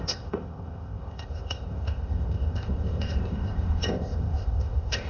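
A few light, scattered metallic clicks and taps from a nut being worked by hand onto an intake-horn mounting stud, the sharpest click right at the start, over a steady low hum.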